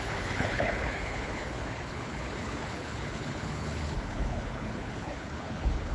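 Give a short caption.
Outdoor city street noise.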